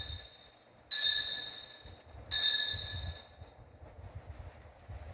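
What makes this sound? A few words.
bell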